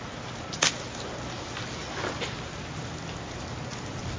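Ice breaking loose from ice-coated tree branches as they thaw, many small pieces falling and clicking down in a steady shower like rain. About a second in there is one sharp, loud hit from a larger chunk landing.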